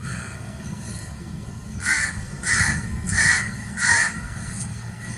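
A crow cawing: a couple of faint caws, then four loud caws in a row about two-thirds of a second apart, starting about two seconds in. A steady low rumble runs underneath.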